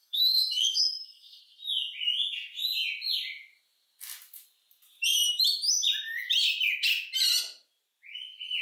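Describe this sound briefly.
Oriental magpie-robin (kacer) singing.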